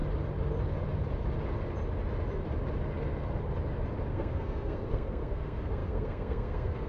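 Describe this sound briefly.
Freight train with several diesel locomotives working, the engines' low drone over the rolling and clickety-clack of the cars on the rails. The sound slowly grows fainter as the train pulls away.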